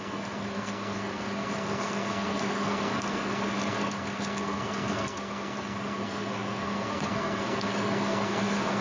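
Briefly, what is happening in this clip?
A kitchen knife chopping through hard, set almond nougat on a granite countertop, making irregular sharp cracks and clicks.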